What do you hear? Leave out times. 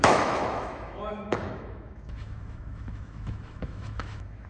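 Cricket balls being played in an indoor net: sharp, hard knocks of ball on pitch and bat, each with an echoing tail from the large hall.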